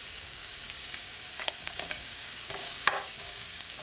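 Carrot sticks sizzling in a little hot oil in a nonstick frying pan, a steady hiss, with a few sharp clicks of a spoon stirring them against the pan, the loudest about three seconds in.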